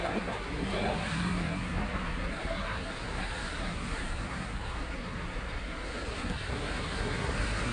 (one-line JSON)
{"title": "Zhongshan N. Rd., Shilin Dist. - on the Road", "date": "2014-01-20 16:59:00", "description": "At the intersection, Traffic Sound, Ambulance sound, Binaural recordings, Zoom H4n+ Soundman OKM II", "latitude": "25.06", "longitude": "121.52", "timezone": "Asia/Taipei"}